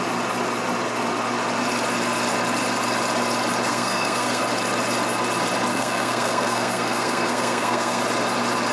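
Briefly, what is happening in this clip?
Horizontal metal-cutting bandsaw running steadily, its blade sawing through a quarter-inch 6061 aluminum plate bolted to an aluminum cylinder head.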